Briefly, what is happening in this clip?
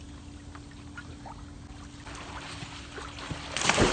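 A person jumping into a swimming pool.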